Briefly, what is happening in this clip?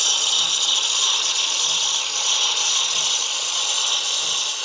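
Oster Prima Latte espresso machine running its cappuccino cycle.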